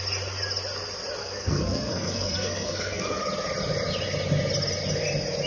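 Rainforest ambience: a steady high chirring of insects, with a few faint bird calls.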